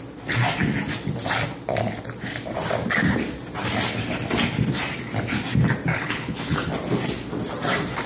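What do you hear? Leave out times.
A Shih Tzu and a Boston terrier play-fighting: a string of short, irregular dog vocalisations and scuffles.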